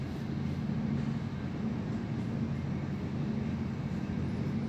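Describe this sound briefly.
Interior running noise of an NS VIRMm double-deck electric train at speed.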